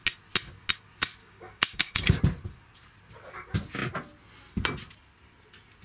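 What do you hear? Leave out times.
Hand work on an old CV joint: metal tools clinking, tapping and scraping on the joint and its boot clamp.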